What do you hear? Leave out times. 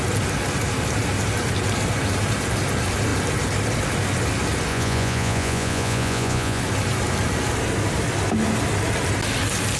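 Sliced onion, ginger and tomato sizzling steadily in oil in a frying pan.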